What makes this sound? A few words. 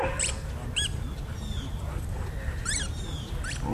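dog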